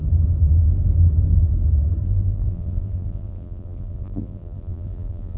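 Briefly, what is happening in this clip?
Low, steady rumble of a moving car heard from inside the cabin.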